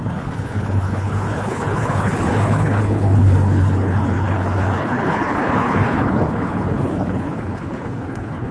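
A road vehicle passing by: engine hum and tyre noise build up, peak about three seconds in, and fall away about six seconds in.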